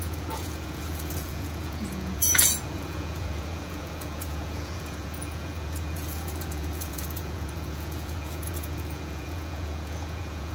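A metal utensil clinks once, briefly, on an appe pan about two and a half seconds in, with a few faint small clicks, over a steady low hum.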